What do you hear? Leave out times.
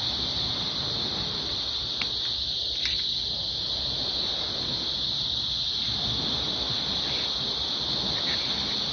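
Steady, high-pitched chorus of insects trilling without a break.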